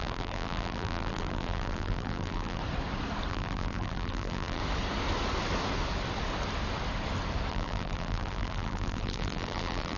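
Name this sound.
water splashing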